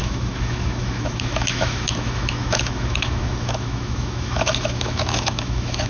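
A parrot chewing and picking at a small cardboard gift box with its beak: scattered, irregular small clicks and crunches.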